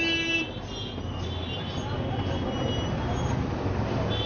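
A vehicle horn sounds one steady note for about half a second, then an engine runs under continuous street traffic noise, with a few faint high chirps and another short high-pitched horn or bell near the end.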